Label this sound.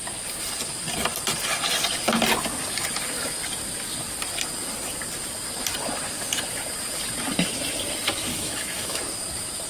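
bamboo poles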